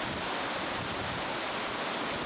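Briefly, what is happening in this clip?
Floodwater rushing in a creek in flash flood, a steady loud roar of turbulent water with wind buffeting the microphone.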